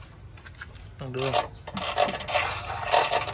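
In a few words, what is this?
tyre rubbing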